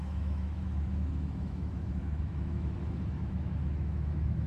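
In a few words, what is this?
car horn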